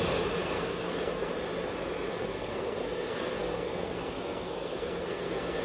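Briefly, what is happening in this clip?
Handheld Kemei blow dryer running steadily, its airflow rushing over a freshly washed laptop motherboard to evaporate the leftover cleaning liquid.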